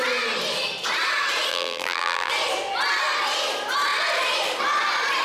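A crowd of children shouting and cheering in a rhythmic chant, with a rising group shout about once a second.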